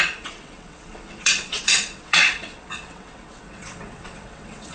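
Eating sounds at a meal of rice and chicken: four sharp clicks and smacks in the first two and a half seconds, then only low background.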